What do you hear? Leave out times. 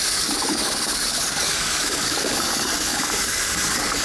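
Small cordless drill running steadily, its mixing paddle churning the liquid urethane and pigment in a plastic bucket.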